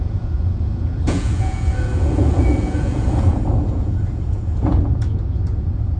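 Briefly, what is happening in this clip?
Interior noise of a Toei Asakusa Line 5300 series subway car, heard from directly above its VVVF inverter: a steady low rumble.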